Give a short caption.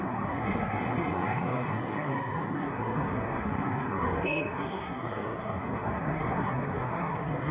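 Bajaj Avenger motorcycle being ridden: steady engine and road noise throughout.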